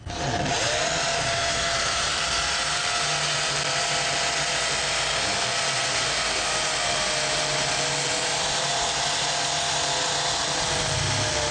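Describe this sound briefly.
Oshima K550 550-watt corded hammer drill in hammer mode, drilling into a concrete block with a masonry bit.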